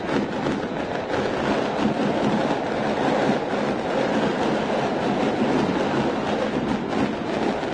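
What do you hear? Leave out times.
A fireworks barrage crackling rapidly and without a break, over the constant noise of a packed stadium crowd.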